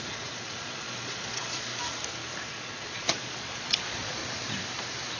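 Steady high-pitched insect chirring in the background, with a few faint clicks and rustles from a hand moving under a nesting pigeon in its bowl, around the middle.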